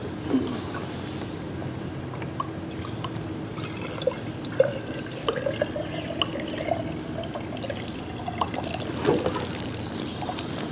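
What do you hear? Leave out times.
Water poured from a plastic jug into a cast-iron pitcher pump to prime it.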